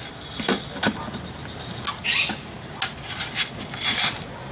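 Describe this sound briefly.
BB gun being fired repeatedly at a can: sharp cracks and hits at irregular intervals, sometimes several close together, with short pauses between bursts.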